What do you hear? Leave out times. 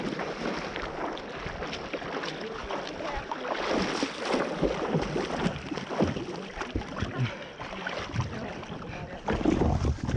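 River water splashing and churning close to the microphone as a swimmer strokes through it.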